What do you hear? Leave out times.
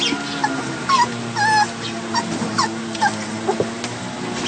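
Young puppies whimpering.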